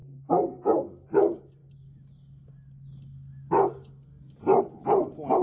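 Dog barking at a stranger, in two runs of about four barks each with a pause of two seconds between them. A steady low hum underneath stops about four and a half seconds in.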